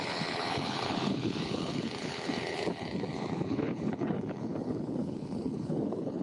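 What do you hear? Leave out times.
A radio-control scale Chipmunk's 25cc petrol engine and propeller running in flight.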